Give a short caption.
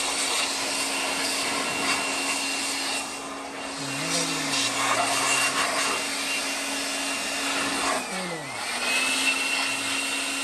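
Handheld electric air blower running with a steady motor whine and rush of air, blowing packed straw and dust out of the cooling fins of an Eicher 485's air-cooled three-cylinder engine.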